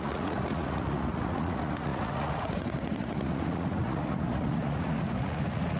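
Ground-level pyrotechnic fountains (gerbs) hissing and crackling, within a loud, steady rushing noise that keeps going at the same level after the fountains burn out about three and a half seconds in.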